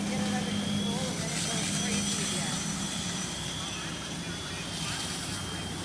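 Fire engines' engines running their pumps with a steady drone and hum. A hiss of hose spray rises over it from about one and a half to three seconds in, with faint voices under it.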